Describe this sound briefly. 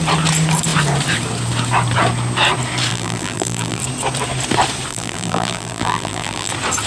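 Dogs play-wrestling: a steady run of quick scuffs and sharp clicks from paws on the ground and snapping jaws.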